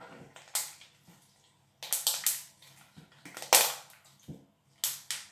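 Small orange slime being squeezed and squished in a hand, giving a string of short squelching pops in several clusters, the loudest about three and a half seconds in.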